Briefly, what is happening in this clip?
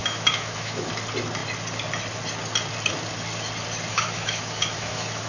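Minced-pork and vegetable sauce simmering in a wok with a steady sizzling hiss over a low hum.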